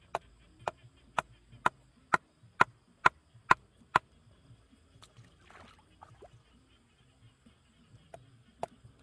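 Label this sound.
blows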